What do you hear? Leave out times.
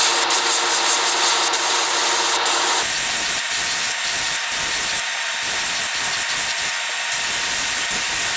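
Airbrush spraying paint in short bursts: a steady hiss cut by brief gaps each time the trigger is let off, over a faint steady hum.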